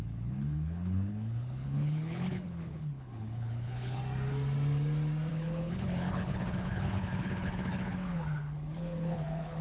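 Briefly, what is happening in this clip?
Turbocharged Nissan 240SX drift car heard from inside the cabin: its engine revs up and down over and over through a drift run, with the tires squealing as the car slides.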